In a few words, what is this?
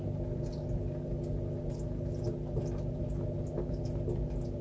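hum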